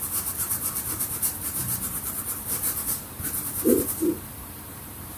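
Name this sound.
paintbrush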